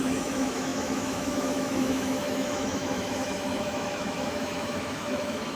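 Trenitalia high-speed electric train running past along the platform: a steady rail rumble with a steady low hum over it.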